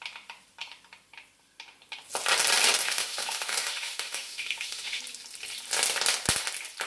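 Mustard seeds crackling in hot sesame oil in a clay pot, then a sudden loud sizzle about two and a half seconds in as curry leaves go into the oil, sizzling on unevenly while a wooden spatula stirs. One sharp knock comes near the end.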